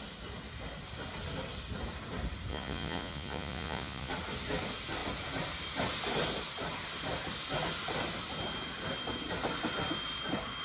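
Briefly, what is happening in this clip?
NSWGR 59 class steam locomotive 5917 passing through, its escaping steam hissing over the rumble and clatter of its wheels and the train on the rails.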